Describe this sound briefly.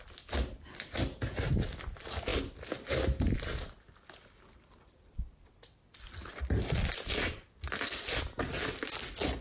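Glossy slime mixed with foam beads being poked, squeezed and stretched by hand, making irregular wet crackling and popping.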